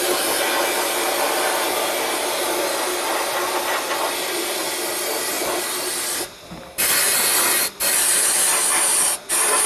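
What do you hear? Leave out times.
Sandblasting gun in an abrasive blast cabinet hissing steadily at high air pressure as it strips paint and rust from a heater-core cover plate.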